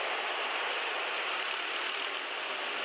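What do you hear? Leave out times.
Pit bike engine running at speed, heard through a camera mounted on the bike.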